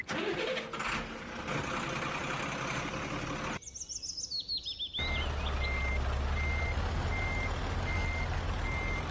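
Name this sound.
reversing alarm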